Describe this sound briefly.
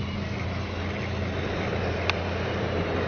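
Trackmaster motorized toy train whirring steadily as it runs along plastic track.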